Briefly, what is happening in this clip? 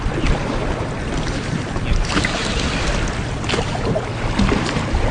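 Wind buffeting the microphone over water moving against a boat, with a few faint knocks and clicks.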